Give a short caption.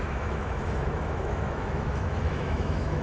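Steady low outdoor rumble with a few faint, sharp clicks.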